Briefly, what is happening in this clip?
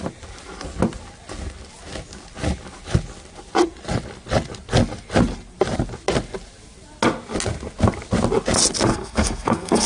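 Dry soap crunching and crackling as a hand presses into a tray of soap flakes and a knife cuts through a soap bar.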